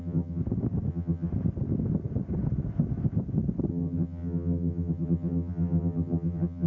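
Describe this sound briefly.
Wind buffeting the microphone aboard a motorboat under way, a fluctuating rumble with the boat's engine and churning wake beneath it.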